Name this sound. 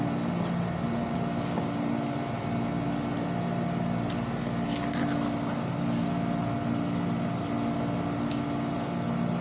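machine hum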